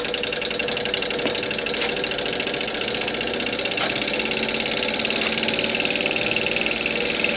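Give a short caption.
Small walking-beam Stirling hot air engine running fast, its beam linkages and belt-driven DC generator making a rapid mechanical ticking clatter.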